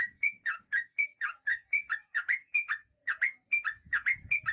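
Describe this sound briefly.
Yellow-vented bulbul (trucukan) singing.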